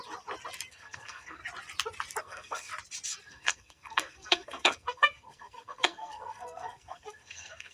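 A flock of Egyptian Fayoumi chickens clucking softly now and then, with scattered light clicks between the calls.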